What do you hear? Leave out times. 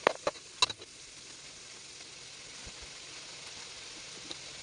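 Food sizzling steadily in a hot pot as cabbage is stirred in.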